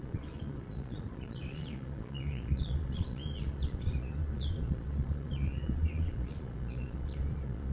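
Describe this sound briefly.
Small birds chirping and calling, many short tweets one after another, over a steady low rumble.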